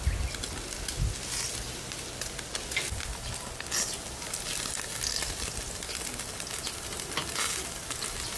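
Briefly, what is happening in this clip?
Thin slices of wagyu tri-tip sizzling on a wire-mesh yakiniku grill.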